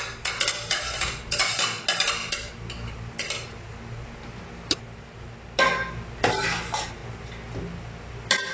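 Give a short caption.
Metal spoon scraping and clinking against a metal mixing bowl while chopped boiled beef is stirred and tossed.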